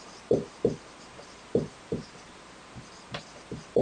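Marker writing on a whiteboard: about eight short, irregularly spaced knocks as the tip strikes the board, the loudest two close together near the end.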